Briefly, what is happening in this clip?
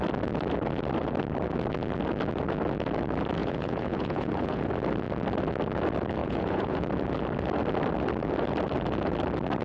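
Steady rush of wind over a bike-mounted camera's microphone during a road-bike descent at about 50 km/h.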